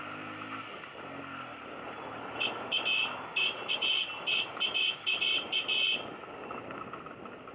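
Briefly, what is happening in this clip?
Motorcycle riding slowly with its engine running softly.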